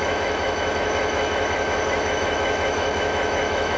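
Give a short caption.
A train running steadily.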